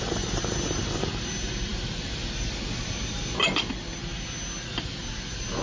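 Steady low rumble of distant engine noise, with two quick sharp clicks about three seconds in as a small drinking glass is handled.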